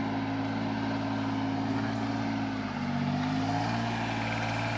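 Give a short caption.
VST 818 compact tractor engine running steadily under load while pulling a three-disc plough through orchard soil.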